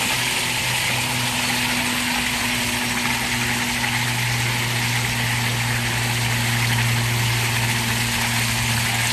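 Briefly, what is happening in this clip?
Water streaming down a pure copper rain chain of flared cup links, splashing steadily through the cups.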